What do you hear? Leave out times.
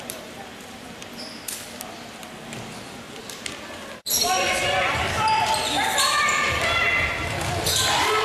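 Basketball being dribbled on a hardwood court, with players and spectators calling out in an echoing gym.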